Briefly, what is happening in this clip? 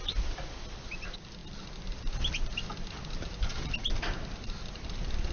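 Small songbirds calling with many short, high chirps and tweets scattered throughout, some in quick little runs.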